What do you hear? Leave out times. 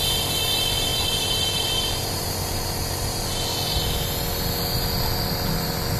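Omron CompAir Eco NE-C302 compressor nebulizer running, its compressor giving a steady buzzing hum with a hiss of air through the medication cup and mask.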